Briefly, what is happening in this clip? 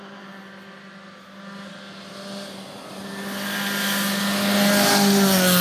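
Rally car on a gravel special stage, approaching from far off.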